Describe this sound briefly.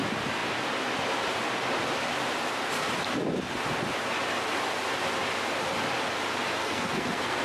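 Steady rush of wind over the microphone mixed with the wash of a choppy, whitecapped sea.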